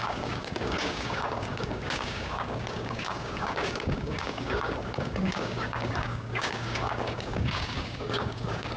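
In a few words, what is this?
hand slaps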